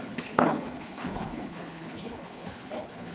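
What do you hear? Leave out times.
A few knocks and clunks of stage equipment being handled.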